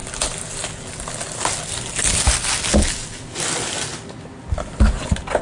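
Hands handling and opening a cardboard 2021 Panini Mosaic NFL Mega box: its packaging crinkling and tearing, with a couple of knocks of the box against the table.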